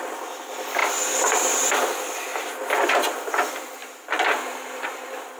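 JCB 3DX backhoe loader working its digging arm: a string of irregular clunks and scraping knocks from the boom and bucket, over a faint steady engine hum.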